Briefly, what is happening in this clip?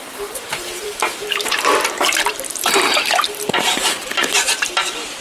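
Wooden spoon stirring a simmering pot of liver soup.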